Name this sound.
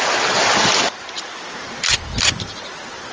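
waves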